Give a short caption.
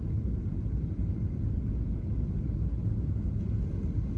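Steady low rumble of engine and airflow noise in the cabin of a Boeing 737-700 on final approach with flaps extended, heard over the wing.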